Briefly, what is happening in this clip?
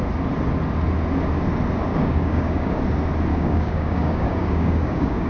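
JR West 225 series 0-subseries electric train running at speed, heard from inside the passenger car: a steady running noise from wheels on rail with a constant low hum underneath.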